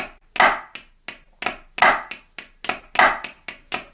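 Drumsticks on a practice pad playing even hand-to-hand 16th notes, with a louder flam accent coming round about every second and a quarter. This is the fla-fla rudiment played slowly.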